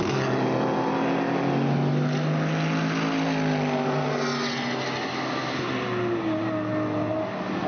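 Several GT race cars driving past one after another, their engines loud and at high revs, the engine notes rising and falling in pitch as they change gear and go by.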